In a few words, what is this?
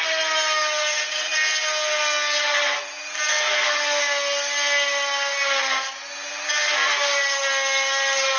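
file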